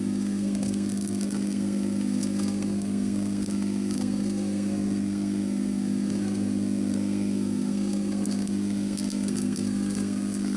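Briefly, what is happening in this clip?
Steady low hum, even in level throughout, with faint scattered ticks and light rustling on top.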